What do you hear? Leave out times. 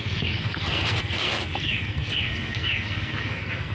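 A dog eating rice from a tub, with small scattered chewing ticks, over a steady low engine rumble.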